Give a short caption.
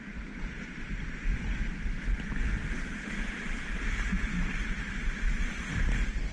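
Whitewater rapids rushing and churning around a kayak as it paddles into the waves.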